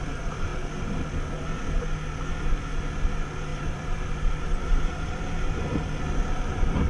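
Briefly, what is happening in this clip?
Sport motorcycle engine running at low speed.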